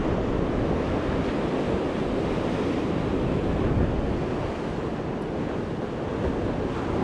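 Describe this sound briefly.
Sea waves washing on the shore, a steady rushing surf, with wind buffeting the microphone.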